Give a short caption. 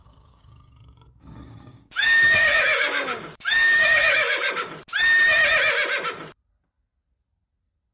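A run of different animal calls in turn: high, thin peeps and quick repeated honks from a Canada goose family with goslings.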